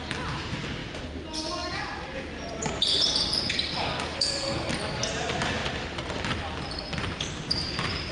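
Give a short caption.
A basketball being dribbled and bouncing on a hardwood gym floor during play, a run of sharp irregular knocks.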